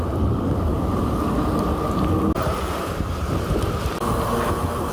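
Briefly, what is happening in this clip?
Heavy rain and wind noise on a bike-mounted camera's microphone during a mountain-bike ride through a downpour on wet city streets, with the hiss of tyres on the water-covered road. The sound changes abruptly several times.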